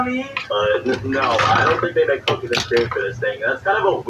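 A person's voice, vocalizing without clear words, with two sharp clicks about half a second apart a little past the middle.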